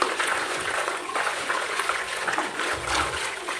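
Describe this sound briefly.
Blocks of dry roasted dirt crumbled by hand into a basin of water.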